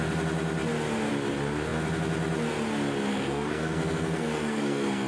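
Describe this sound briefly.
Honda PCX 160 scooter's single-cylinder engine revved through an SKR aftermarket exhaust, its pitch rising and falling repeatedly. The note is a mellow, deep growl ("adem gerung", "super bas") rather than a loud, raspy one.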